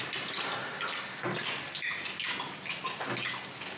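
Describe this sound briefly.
Scattered small clicks and rustles of objects handled on a glass tabletop.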